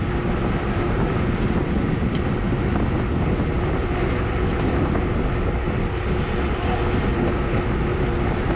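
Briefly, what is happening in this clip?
Steady rush of wind over an action camera's microphone on a road bike descending at speed on asphalt.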